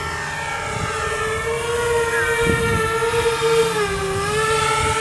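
A multirotor FPV drone carrying a Mavic 3 on its back, in flight: a steady propeller and motor whine that dips in pitch briefly about four seconds in, then comes back up.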